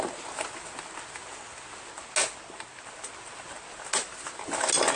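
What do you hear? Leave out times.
Flathead screwdrivers prying a worn rubber tire off a plastic lawn mower wheel rim.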